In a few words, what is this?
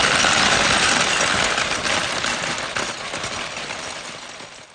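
rattle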